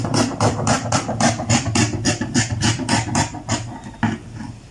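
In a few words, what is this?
scissors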